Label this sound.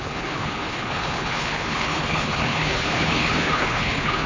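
tractor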